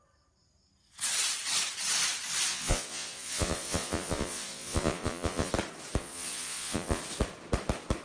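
Firework going off. A loud rushing hiss starts suddenly about half a second in. From about two and a half seconds in, sharp cracks and pops come irregularly over it, several a second.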